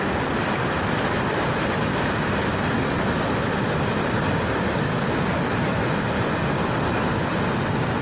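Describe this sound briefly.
Flash-flood torrent of muddy, debris-laden water rushing down a steep channel, a loud, steady rushing noise with no let-up.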